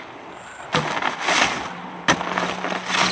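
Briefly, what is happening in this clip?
A long-handled digging spade chopping into hard, dry paddy soil: about six sharp strikes at uneven intervals, dug while opening a rice-field crab burrow.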